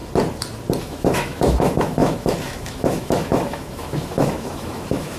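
Marker tapping against a whiteboard as words are written: a string of sharp, irregular taps, two or three a second.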